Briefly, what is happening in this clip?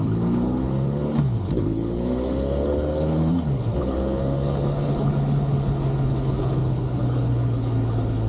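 Benelli 502C motorcycle's 500 cc parallel-twin engine under way.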